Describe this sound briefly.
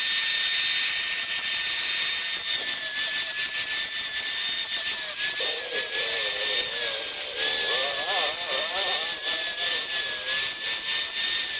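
Small clicks and handling noises as a cutting disc is fitted to an electric angle grinder.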